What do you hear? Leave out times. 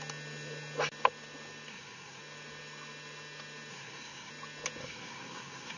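Dolphins heard underwater: a few high whistles that glide up and down, and scattered sharp clicks.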